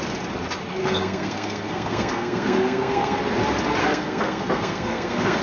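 Tosaden streetcar number 604 running on street track, its traction motors giving a faint whine that rises slowly in pitch as it picks up speed, over a steady rumble of the car. A few sharp clicks and rattles from the wheels and body come through about half a second in and again around three and a half seconds in.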